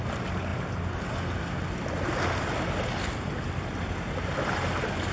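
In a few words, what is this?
waves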